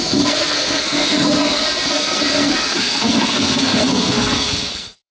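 Steady rushing, water-like noise with a wavering low hum underneath, cutting off suddenly about four and a half seconds in.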